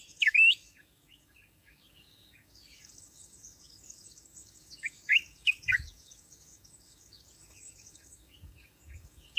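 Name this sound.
songbird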